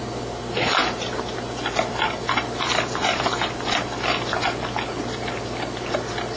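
A dog making a run of short, irregular snapping and clicking sounds, beginning about a second in with the loudest one.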